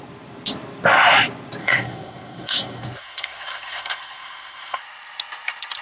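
Scattered small clicks and light taps of a Bosch drill battery pack's plastic housing and loose parts being handled on a tabletop, with a short burst of noise about a second in.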